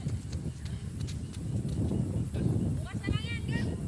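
Wind buffeting the microphone: a gusting low rumble, with scattered light clicks and a brief high-pitched call about three seconds in.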